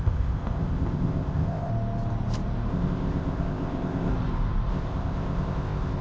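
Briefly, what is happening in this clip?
Inside the cabin of a 2023 Citroën C5 Aircross cruising at about 100 km/h: a steady low rumble of tyre, road and wind noise with a faint drone from its 1.2-litre three-cylinder petrol engine.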